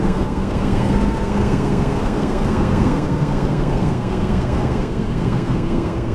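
Kawasaki Z900's inline-four engine with a performance exhaust running steadily at highway speed in sixth gear, under heavy wind noise on the microphone.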